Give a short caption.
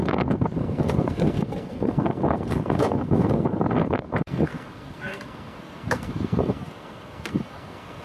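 Skateboard wheels rolling over wooden boardwalk planks, a rumble with sharp clacks as the wheels cross the plank joints.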